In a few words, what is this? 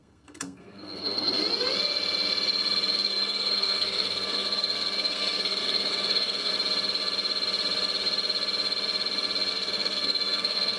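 drill press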